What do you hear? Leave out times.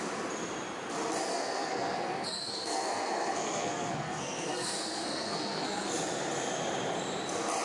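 Squash rally: the ball cracks off rackets and walls in a string of sharp hits, while the players' shoes squeak repeatedly in short, high chirps on the wooden court floor.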